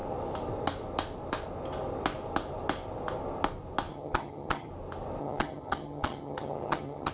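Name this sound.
hammer on anvil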